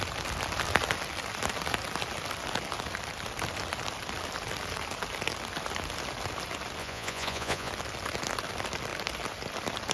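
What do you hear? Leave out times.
Steady rain falling on a tent, heard from inside: a dense, even patter with many sharp taps of single drops striking the fabric.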